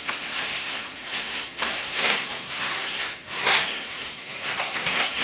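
Clear plastic bag rustling and crinkling as raw goat meat portions are packed into it and the bag is handled, with louder crackles about two and three and a half seconds in.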